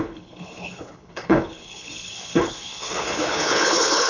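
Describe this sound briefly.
A few sharp knocks and clicks.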